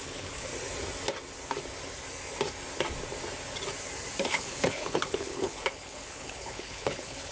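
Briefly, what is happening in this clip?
Boiled chickpeas being stirred into frying masala in a metal pot: irregular clinks and scrapes of the spoon against the pot over a steady sizzle.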